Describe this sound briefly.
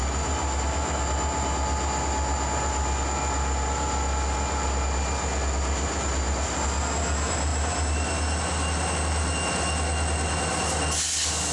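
Turbocharged EMD GP40 diesel locomotives throttling up to pull a freight train away from a stop.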